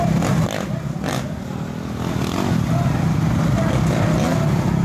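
Dirt bike engine running and revving, with a distant voice over it.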